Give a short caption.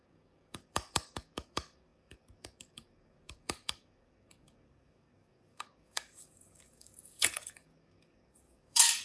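Modelling clay being pressed into and worked around a small clear plastic mold, giving sharp plastic clicks and crackles.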